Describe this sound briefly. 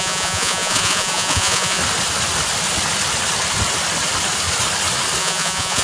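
Water from a newly built garden waterfall splashing steadily over a stone spillway into the basin below, during its first test run for leaks.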